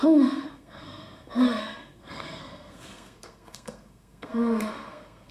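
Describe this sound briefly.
A child's voice making three short, breathy vocal sounds, the last after a longer pause, with a few faint clicks of plastic toy pieces being handled between them.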